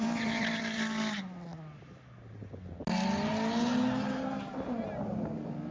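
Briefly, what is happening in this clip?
Drag-racing car engines revved hard in repeated bursts, their pitch climbing and falling, with tyre squeal from burnouts.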